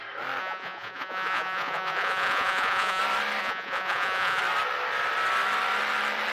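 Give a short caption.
Metro 6R4 rally car's V6 engine heard from inside the cabin, rising and falling in pitch as the car slows and accelerates.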